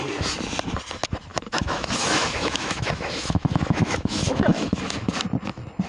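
Loud rubbing, scraping and knocking against a phone's microphone as the handheld phone is turned around and moved.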